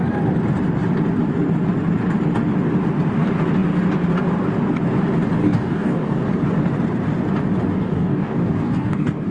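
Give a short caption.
Small ride-on park train rolling along its narrow-gauge track.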